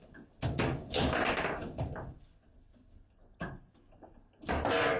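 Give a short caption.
Table football game in play: sharp, irregular knocks and clacks as the players' rod-mounted men strike the ball, rods bang against the table and the ball hits the walls.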